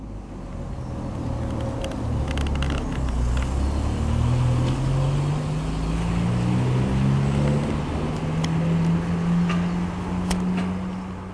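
Lorry's diesel engine pulling away, its pitch climbing in steps as it changes up through the gears, then fading near the end.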